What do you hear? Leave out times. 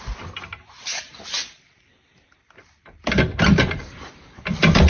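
Home-built steel swing-out tire carrier arm being swung and closed against the rear barn door, its pivots and rod-end link clunking and rattling in several bursts.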